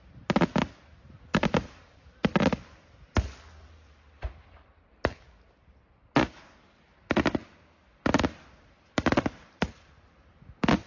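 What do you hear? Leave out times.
Daytime aerial fireworks shells bursting overhead.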